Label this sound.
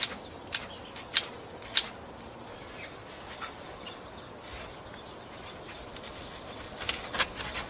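bamboo skewer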